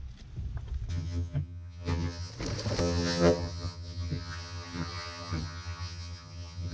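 A person falling out of a kayak into shallow water: a low rumble, then a sudden big splash about two seconds in, followed by sloshing water and a few knocks against the kayak.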